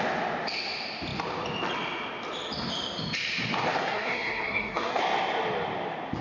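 Squash rally: the ball knocking sharply off rackets and walls, with sneakers squeaking in short high chirps on the wooden floor as the players move.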